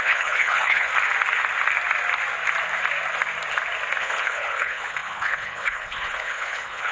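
Congregation applauding, many hands clapping together, the applause thinning and growing quieter in the second half.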